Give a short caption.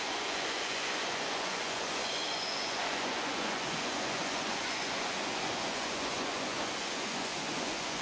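New York City Subway R42 train moving through an underground station.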